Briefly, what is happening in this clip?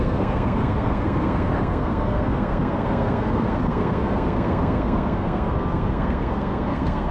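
Steady city traffic noise, a continuous rumble with a murmur of voices in it.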